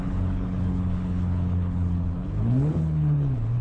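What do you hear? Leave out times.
BMW E46 320i straight-six engine and loud exhaust on the move, its pitch rising and falling through gear changes.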